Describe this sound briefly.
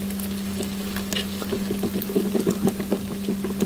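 Vegetable curry in a frying pan, stirred with a silicone whisk.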